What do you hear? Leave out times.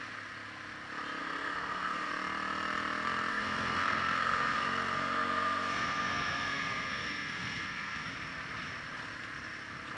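A vehicle engine running as it drives, building up and easing off in long swells.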